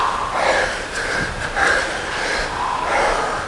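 A stair runner's heavy, rapid panting, about two breaths a second: hard breathing from the exertion of racing up many flights of stairs.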